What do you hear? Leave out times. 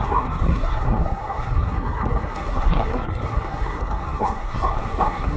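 Wind rumbling on the microphone over water washing and splashing along the hull of an Aqua Marina Betta inflatable kayak as it is paddled.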